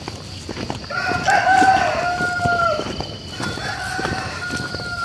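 A rooster crowing twice: a long, loud crow about half a second in, then a second, fainter one. A steady high insect drone and footsteps on the path sound underneath.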